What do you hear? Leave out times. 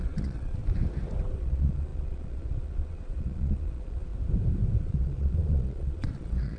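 Wind buffeting the camera microphone: an uneven, gusting low rumble.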